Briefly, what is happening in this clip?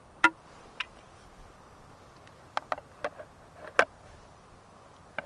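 Clinks and taps of hard-anodised aluminium camping cookware as a pot gripper and pot lid knock against the pot: a handful of sharp metallic clicks.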